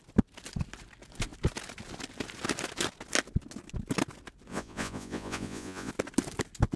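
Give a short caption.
A cardboard parcel being opened by hand in fast-forward.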